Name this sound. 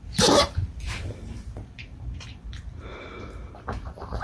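dog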